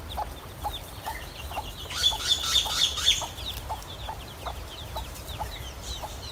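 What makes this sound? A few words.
chicken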